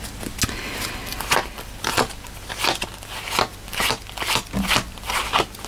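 A deck of cartomancy cards being shuffled by hand, making a series of sharp card clicks and snaps, roughly one or two a second.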